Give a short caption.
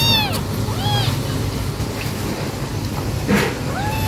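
Cat mewing: four short, high-pitched mews that rise and fall in pitch.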